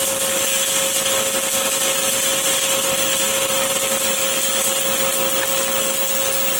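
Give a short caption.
Stick (SMAW) welding arc on stainless steel, crackling and hissing steadily while a vertical-uphill cover pass is run.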